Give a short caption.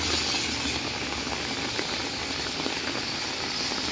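Steady hiss of heavy rain falling on a wet street and on an open umbrella overhead.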